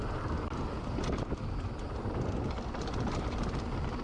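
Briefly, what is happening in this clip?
Mountain bike riding fast down a dirt trail.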